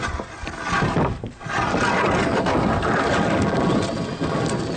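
A wooden 2x4 board dragged along a mobile home's metal roof, its end scraping over the rough, peeling roof coating with a loud, continuous grating, broken by a few knocks.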